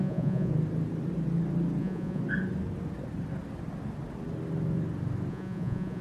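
An engine or motor running steadily, a low hum that swells and eases slightly, with a short click at the start and a brief high chirp midway.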